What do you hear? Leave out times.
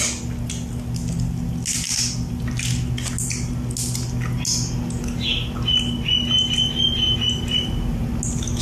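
Boiled blue swimmer crab shells being cracked and picked apart by hand, with chewing: a scatter of small cracks and clicks over a steady low hum.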